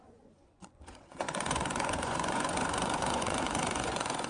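Singer sewing machine running steadily for about three seconds as it sews a top-stitch seam through cloth, starting about one and a half seconds in and stopping just before the end. A faint click comes just before it starts.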